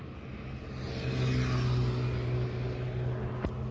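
A motor vehicle passing close by on the road: a steady engine hum with tyre noise swells from about a second in, is loudest around two seconds, then eases off.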